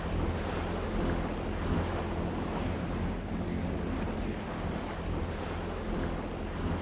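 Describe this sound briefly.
Sea waves and wind blowing across the microphone, with a steady low hum underneath.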